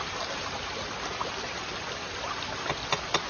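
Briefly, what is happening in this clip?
Shallow jungle stream running over rocks.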